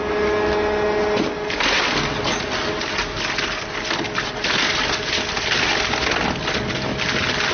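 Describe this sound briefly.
Industrial twin-shaft shredder's rotating cutter discs tearing through a stacked block of board, with dense crackling and crunching over the machine's steady hum.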